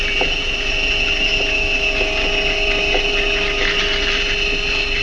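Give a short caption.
A steady drone of several sustained tones, one low-middle, one higher and one high, held without a break, with faint scattered clicks.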